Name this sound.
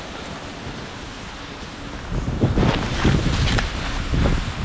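skis on snow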